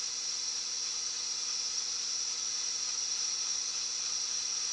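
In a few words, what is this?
electric motor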